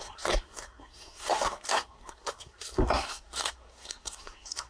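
Plastic cling wrap crinkling in short, irregular crackles as it is handled and tucked around a stand mixer's steel bowl, with the mixer switched off.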